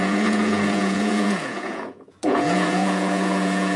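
Countertop blender motor running under load, puréeing steamed taro cubes with coconut milk. About two seconds in it is switched off and its pitch falls as it spins down. Half a second later it starts again and runs steadily.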